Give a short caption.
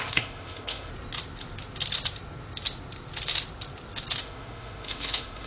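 Plastic Pyraminx puzzle being turned fast in a speedsolve: a quick, uneven run of clicking turns.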